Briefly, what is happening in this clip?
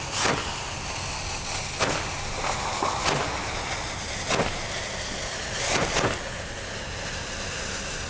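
A handheld roman candle firing its stars one after another.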